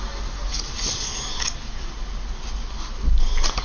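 Paper rustling as a booklet's pages are handled and turned, in two spells: about a second in and again near the end, the second with a low handling thump.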